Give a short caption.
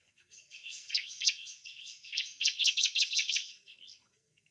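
Bar-winged prinia (ciblek) singing vigorously: sharp, high chirps, first in scattered single notes.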